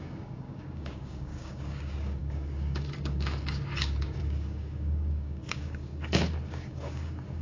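Washi tape being handled, torn and pressed onto journal paper: light crackling and rustling about three to four seconds in, then a few sharp clicks, the loudest about six seconds in, over a steady low hum.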